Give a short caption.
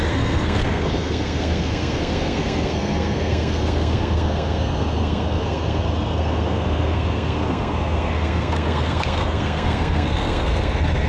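Steady low roar of water pouring through a dam's open spillway gates, even in level throughout.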